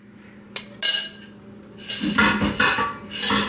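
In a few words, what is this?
tongs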